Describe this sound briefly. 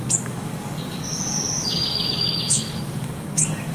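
Birds chirping.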